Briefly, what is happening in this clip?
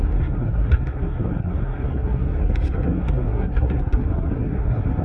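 Wind rumbling steadily on a bike-mounted GoPro's microphone while riding a road bike at speed, with a few brief clicks.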